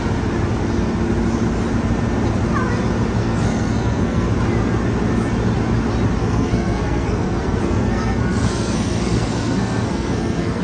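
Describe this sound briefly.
Steady hum and rumble of a Hankyu electric commuter train.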